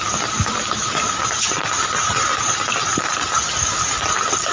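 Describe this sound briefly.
Outdoor ambience: faint background voices under a steady high-pitched drone, with scattered short clicks throughout.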